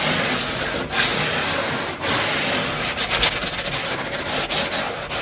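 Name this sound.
sanding block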